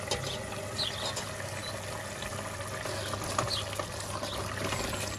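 Thick masala simmering and bubbling in a steel pot as a wooden spoon stirs it, over a steady low hum. A few short bird chirps sound in the background.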